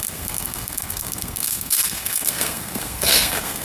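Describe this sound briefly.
Small wood fires crackling.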